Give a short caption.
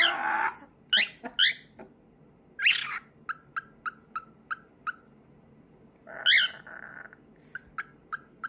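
A cockatiel and a white cockatoo calling back and forth.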